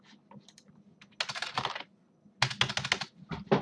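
Computer keyboard typing: scattered key clicks and two quick runs of keystrokes in the middle.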